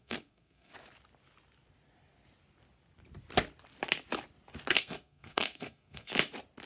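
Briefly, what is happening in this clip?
Hands stretching, folding and pressing fluffy slime: bursts of sticky clicks and crackles, with short pauses between.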